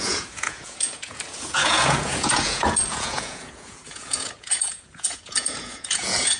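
Socket ratchet clicking in short, irregular runs as a rear brake caliper bolt is turned, with a louder stretch of rubbing and two sharp metal knocks about two and a half seconds in.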